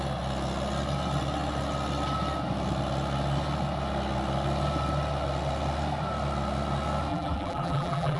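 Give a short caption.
Tractor diesel engine pulling a heavily loaded sugarcane trolley.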